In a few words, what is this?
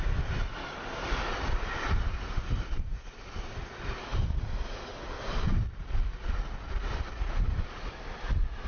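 freight train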